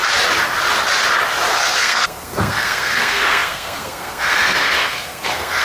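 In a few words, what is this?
floor squeegee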